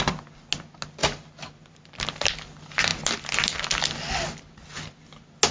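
Foil trading-card booster pack wrappers crinkling as they are handled, in scattered sharp crackles with a longer rustle about four seconds in.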